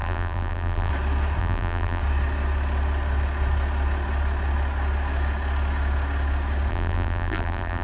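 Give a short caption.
Valtra 8550 tractor's diesel engine running steadily as it drives the forestry crane's hydraulics.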